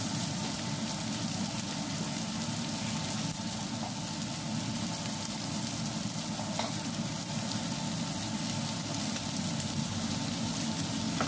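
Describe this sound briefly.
Lamb chops and garlic cloves frying in a nonstick pan: a steady sizzle with a few sharper pops.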